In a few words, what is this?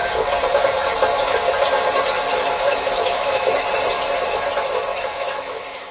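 liquid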